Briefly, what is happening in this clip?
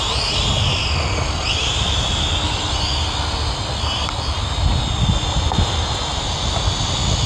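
Small quadcopter drone's propellers whining, the pitch wavering up and down as it manoeuvres, over a low rumble.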